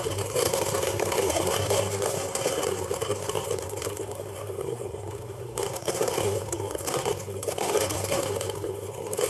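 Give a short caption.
Fellow Ode electric flat-burr coffee grinder running steadily, crunching a 13 g dose of light-roast beans, with crackling that thins out as the dose runs through the burrs.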